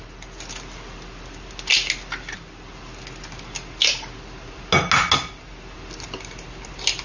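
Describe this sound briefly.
Raw eggs being cracked open by hand, one after another.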